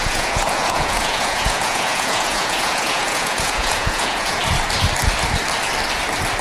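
Audience applauding at the end of a talk; the clapping stops near the end.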